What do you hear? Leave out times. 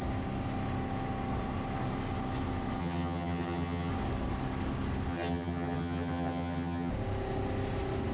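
ASV RT-40 compact track loader's diesel engine running steadily under load, heard from inside the cab, while the bucket digs and lifts dirt.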